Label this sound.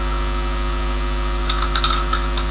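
keyboard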